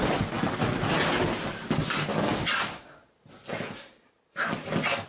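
Shiba Inu growling and snarling in rough bursts while it play-fights and snaps at a gloved hand, with a few short pauses. Bedding rustles under the scuffle.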